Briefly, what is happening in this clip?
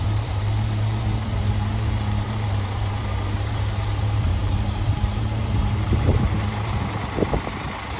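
Heavy diesel snow-removal machinery, a snowblower and dump trucks, running with a steady low engine drone.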